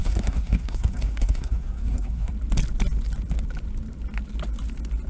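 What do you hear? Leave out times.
Mountain bike being ridden over a rough dirt and gravel track, heard from the bike: a steady low rumble with dense, irregular clicking and rattling as the tyres run over stones and the bike shakes.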